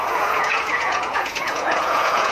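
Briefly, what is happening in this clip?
21-week-old caged laying hens clucking now and then, with scattered light clicks in the background.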